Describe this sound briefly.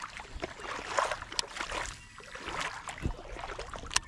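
Sit-on-top kayak being paddled and handled.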